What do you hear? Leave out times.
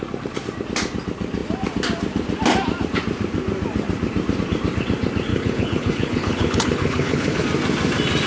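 An engine running steadily, its fast, even firing pulses underlying everything.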